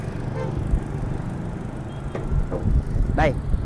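Toyota Innova engine idling with a low, steady hum, heard with the bonnet open, and a light knock about a second in.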